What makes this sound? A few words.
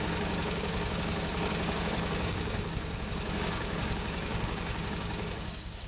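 tractor engine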